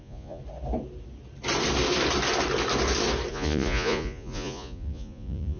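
A plastic measuring scoop scraping and rustling in a tub of powder hair lightener (Clairol BW2) as a cupful is measured out. The rustling starts about one and a half seconds in, runs for about three seconds and then fades.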